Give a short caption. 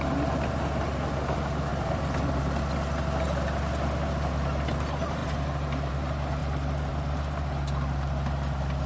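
Shantui crawler bulldozer's diesel engine running steadily under load as it pushes soil.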